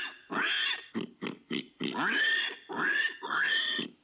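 Warthog vocalizing: a rapid series of short grunting calls, about three a second, stopping just before the end.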